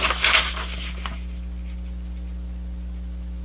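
A sheet of printer paper being folded in half by hand, rustling and sliding for about the first second. Then the room is quiet apart from a faint steady hum, with a sharp click at the very end.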